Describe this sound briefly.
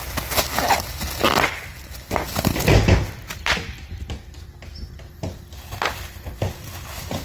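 Bubble wrap popping under a dog's paw and snout: irregular sharp snaps, with crinkling of the plastic sheet in between.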